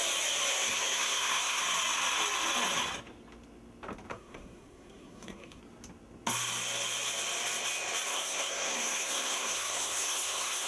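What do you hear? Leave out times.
Circular saw running and cutting through vinyl siding along the edge of a window opening.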